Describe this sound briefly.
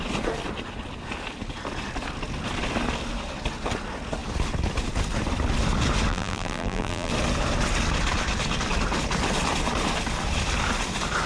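Mountain bike riding down a slippery, muddy trail: a steady rumble of tyres on wet ground with many small knocks and rattles from the bike over bumps.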